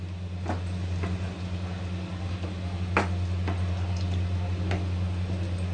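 Wooden spatula stirring a watery potato and aubergine curry in a metal kadhai, with a few sharp knocks of the spatula against the pan, over a steady low hum.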